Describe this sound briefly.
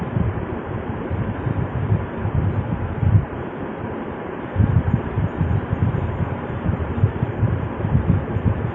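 Steady background hiss with irregular low rumbling.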